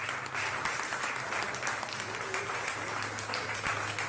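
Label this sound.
applause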